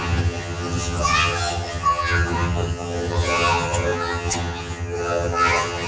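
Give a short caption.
Children's voices in the background, talking and playing, over a steady low hum.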